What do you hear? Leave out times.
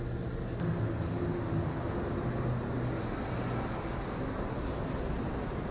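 Steady low rumble of background noise with a faint hum.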